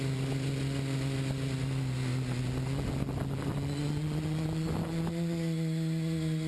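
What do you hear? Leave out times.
Multirotor drone's electric motors and propellers humming steadily, as heard from its onboard camera.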